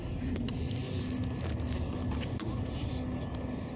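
Tour bus driving, heard from inside the cabin: a steady low engine and road rumble with a constant hum, and a few light clicks.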